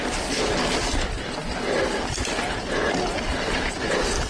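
Mountain bike being ridden on a dirt trail: steady tyre and wind noise with sharp clicks and rattles from the bike, the clearest about two and a half seconds in.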